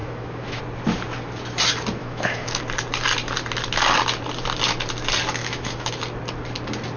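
Foil wrapper of a Panini Prizm trading-card pack crinkling and tearing as it is opened, with a run of irregular crackles and rustles as the cards are handled; faint.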